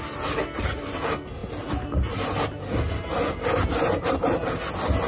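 Hands kneading a firm dumpling dough in a pan, with repeated rubbing and scraping strokes of the dough against the pan.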